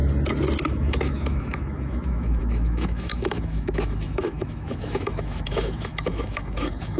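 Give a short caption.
A small knife blade scraping and cutting into a plastic juice bottle: an irregular run of sharp clicks and scratchy scrapes.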